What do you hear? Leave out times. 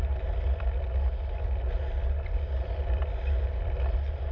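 Steady, loud low rumble of wind and road vibration on the microphone of a camera mounted on a road bike's handlebars as it rides uphill, with a few faint ticks.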